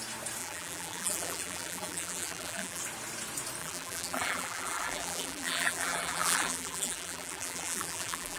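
A German Shepherd puppy and a small chihuahua-mix dog playing close to a cell phone's microphone: soft scuffling and rustling that swells twice, about four and six seconds in, over a steady hiss.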